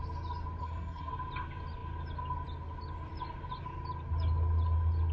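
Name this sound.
bird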